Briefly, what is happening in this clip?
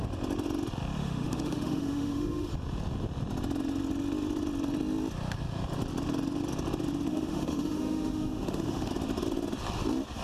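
Dirt bike engine heard close up from the rider's own bike, revving up and dropping back again and again as it is ridden along a rough dirt trail.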